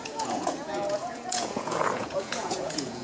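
Background voices of people talking at a distance, with a few sharp clicks.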